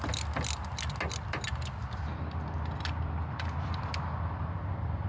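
Hand tools and small metal engine parts clinking and rattling during work on a minivan's idle air control valve: a quick run of sharp clicks over the first two seconds, then a few scattered clicks, over a steady low hum.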